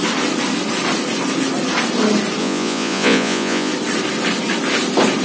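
Duster wiping marker off a whiteboard: faint rubbing in separate strokes, one stroke sharper than the rest a little past three seconds in.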